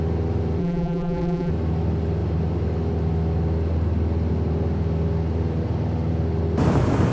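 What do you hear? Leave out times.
A steady low drone made of several held tones, unchanging in pitch and level.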